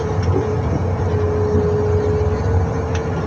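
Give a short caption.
John Deere 1910G forwarder heard from inside its cab: the diesel engine running steadily under a constant whine, with a few sharp knocks from the work.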